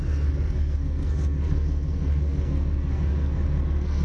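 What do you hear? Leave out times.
Twin Cummins QSC 8.3 six-cylinder marine diesels running steadily with an even low rumble.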